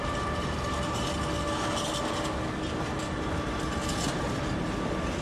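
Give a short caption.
A DB class 185 electric locomotive hauling a freight train away after a stop, with a steady electric whine of several held tones from the locomotive that fades as it moves off. Freight wagon wheels click and clatter over the rail joints as the wagons roll past.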